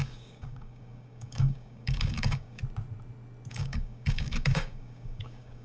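Typing on a computer keyboard: a few short clusters of keystrokes, the loudest just before the end, over a low steady hum.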